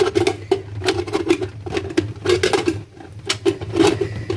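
Stainless-steel pressure cooker lid being worked onto the pot: a quick, irregular run of metal clicks, clacks and scrapes as the lid and its handle are fitted into place.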